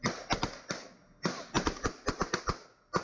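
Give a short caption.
Assault rifles firing in short bursts, four clusters of sharp cracks with brief pauses between them.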